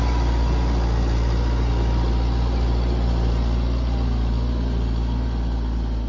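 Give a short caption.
Farm tractor's diesel engine running steadily as the tractor pulls a disc plough through wet field soil.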